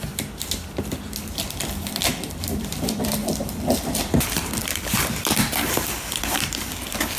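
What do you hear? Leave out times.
Cardboard shipping box being opened: scissors cutting and tearing the packing tape, cardboard flaps scraping and plastic wrap crinkling, with a few sharp knocks as the box is handled.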